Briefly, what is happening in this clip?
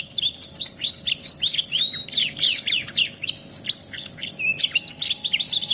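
Two domestic canaries' songs mixed together, singing without pause in fast rolling trills and rapid chirps, over a faint steady hum.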